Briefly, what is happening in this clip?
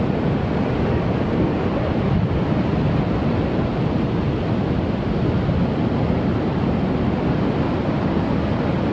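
Ocean surf breaking on a rocky shore and washing into a tide pool: a loud, steady rush of whitewater.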